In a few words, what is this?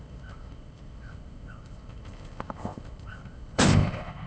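gunshot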